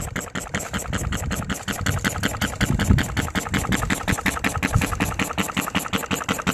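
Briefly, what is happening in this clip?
Model Atkinson-cycle engine with a 10-inch flywheel running steadily, giving a fast, even mechanical clatter.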